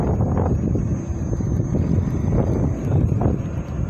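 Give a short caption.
Wind buffeting the microphone of a moving electric unicycle rider.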